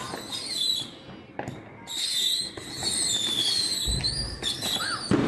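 A firework battery of thousands of small whistling rockets (babypijlen) firing: many high, wavering whistles overlap, with sharp pops in between. A heavier bang comes near the end.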